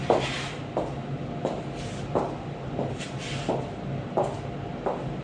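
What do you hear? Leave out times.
Hand saw cutting wood.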